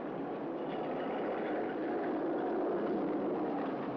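Road traffic: the steady noise of motor vehicles running past, swelling a little about halfway through and easing off near the end.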